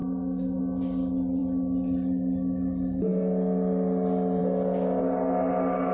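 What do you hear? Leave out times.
A 20-inch (50 cm) flat pure gong, a Chinese wind gong, rings on with a steady low hum and many overtones after a mallet stroke.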